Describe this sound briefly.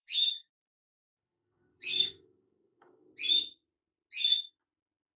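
A bird chirping.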